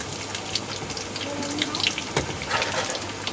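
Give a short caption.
Breaded chicken pieces deep-frying in hot oil in a kadai: a steady sizzle with many small pops and crackles.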